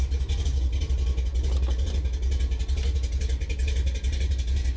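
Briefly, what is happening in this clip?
Chrysler 340 small-block V8 in a Dodge D-150 pickup idling cold, with the uneven lope of an aggressive camshaft in its exhaust note. It runs steadily, with no revving.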